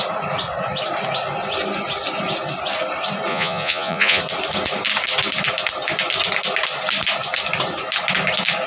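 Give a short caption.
Cashews and raisins sizzling and crackling in hot oil in an aluminium kadai, with dense rapid pops throughout.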